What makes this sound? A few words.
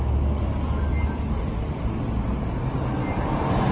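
traffic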